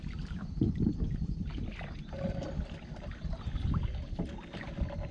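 Small wooden outrigger boat knocking and bumping irregularly, with water sloshing against the hull while a person works over the side.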